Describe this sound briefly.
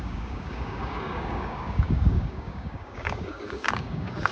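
Footsteps on tarmac under a steady low rumble.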